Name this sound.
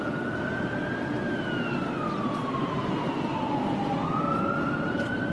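siren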